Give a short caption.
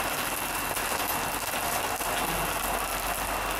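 Small wood fire crackling faintly: scattered small pops and ticks over a steady soft hiss.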